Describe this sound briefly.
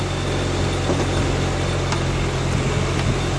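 John Deere 310A backhoe engine running steadily under hydraulic load while the bucket digs around a stump.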